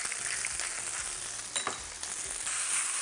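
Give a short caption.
Pea gnocchi sizzling as they fry in olive oil in a nonstick pan, with a few sharp clicks.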